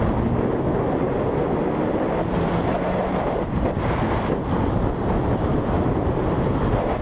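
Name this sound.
motorcycle engine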